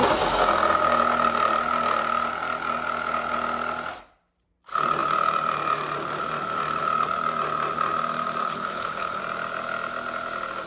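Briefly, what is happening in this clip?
Ryobi 18-volt cordless reciprocating saw running on a small stock battery, its wood-cutting blade sawing through an old wooden stud.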